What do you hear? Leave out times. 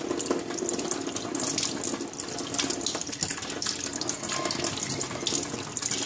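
Kitchen tap running onto hands rinsing a piece of raw meat, a steady rush of water with irregular splashing into a stainless-steel sink.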